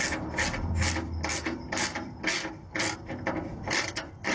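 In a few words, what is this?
ratchet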